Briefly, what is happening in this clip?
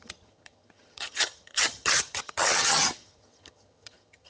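Scissors cutting up a cloth trouser leg through the seams: a few short snips.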